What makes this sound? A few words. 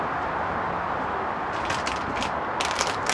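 pot and packet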